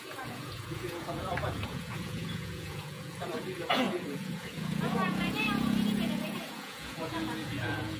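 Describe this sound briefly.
Indistinct conversation among several people over a steady trickle of running water from aquarium filters and pumps, with occasional low rumbles.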